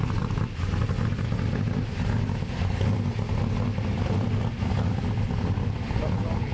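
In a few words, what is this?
truck engine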